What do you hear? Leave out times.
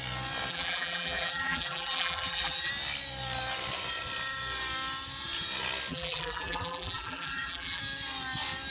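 Radio-controlled helicopter flying, its motor and rotor whine rising and falling in pitch over a rapid low rotor chop as it manoeuvres.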